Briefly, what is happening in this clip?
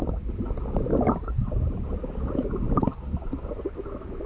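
Pool water sloshing and gurgling, heard muffled from below the surface, as a German shepherd paddles through it.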